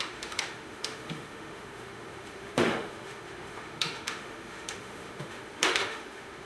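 Small metal clicks and clinks of a hand tool working the ignition-coil bolts on a Toyota Corolla engine, with two sharper knocks, one about three seconds in and one near the end.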